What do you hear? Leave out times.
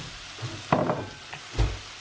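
Chicken, red onion and pepper sizzling in a frying pan while cooked peas are tipped in from a bowl and stirred with a wooden spoon, with a few knocks.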